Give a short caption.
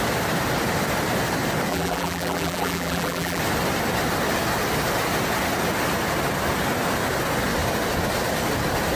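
Steady rush of whitewater from a standing river wave, fast channel water churning over a ledge.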